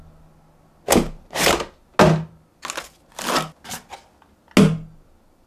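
Cardboard toy box and molded pulp tray being handled during unpacking: a string of about seven short scrapes, taps and knocks as the packaging is opened and the tray is lifted and set down.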